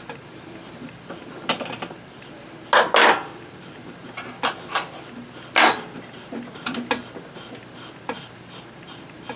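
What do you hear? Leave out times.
Steel wrenches and small steel parts of a Singer 127 sewing machine's bottom-end mechanism clinking and clattering as it is unbolted and dismantled on a workbench. The clinks are irregular and scattered.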